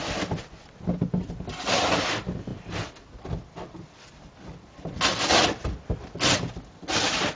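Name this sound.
snow shovel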